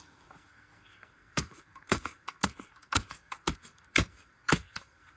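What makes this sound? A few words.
knocking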